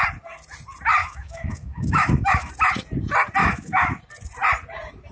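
Dog barking over and over in short, high-pitched barks, about two to three a second, the excited barking of a dog at work in treiball.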